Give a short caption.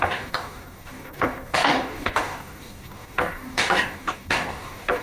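Table tennis rally.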